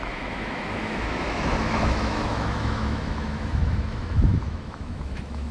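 A car passing on the street: tyre and engine noise swells, peaks about one to two seconds in and fades, over a steady low engine hum. A brief low thump about four seconds in.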